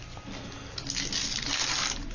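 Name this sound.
card pack wrapper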